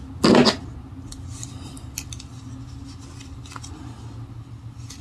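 Hands crocheting with yarn and a crochet hook: one brief noisy rustle about half a second in, then faint rubbing and light ticks.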